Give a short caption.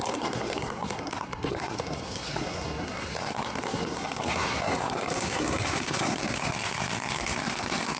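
Ground fireworks going off at close range.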